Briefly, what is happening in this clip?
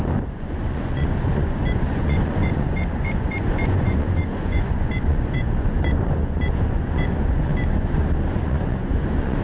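Heavy wind noise on the camera microphone during a paraglider flight, a steady rumbling rush.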